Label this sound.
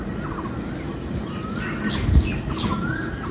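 bird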